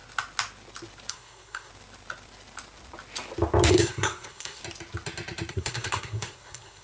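Light clicks and taps of a screwdriver and wires being worked into the screw terminals of a push-button switch. There is a louder burst of handling noise about three seconds in, followed by a fast rattle for about two seconds.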